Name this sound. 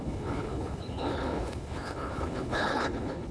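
golf club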